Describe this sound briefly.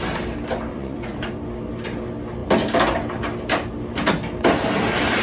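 Ratchet wrench working the 7/16-inch bolts that hold a golf cart's canopy top. There are a few sharp clicks and knocks.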